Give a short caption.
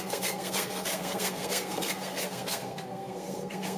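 Rapid rasping strokes of a large blade cutting into a giant bluefin tuna, over a steady low machine hum. The strokes pause briefly a few times.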